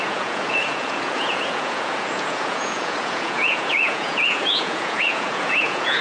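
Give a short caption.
Steady rush of a waterfall and its rocky stream cascade.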